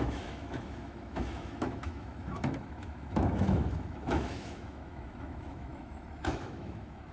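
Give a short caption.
Automated side-loader garbage truck running at the curb, its diesel engine and hydraulic arm working.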